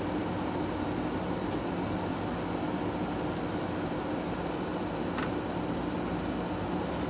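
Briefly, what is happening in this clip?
JCB backhoe loader's diesel engine running at a steady speed, with a few faint knocks scattered through.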